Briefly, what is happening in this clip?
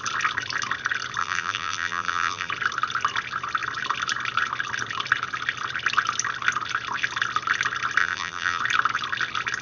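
Water tap left running to keep the pipes from freezing, its stream splashing steadily into the water below.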